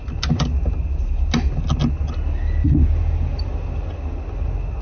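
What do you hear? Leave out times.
Handling of car-battery cables and terminals: a few sharp metallic clicks and taps as the cables and clamps are moved over the batteries.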